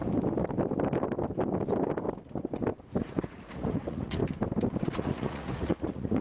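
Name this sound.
wind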